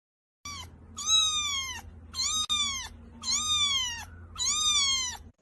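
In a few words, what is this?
cat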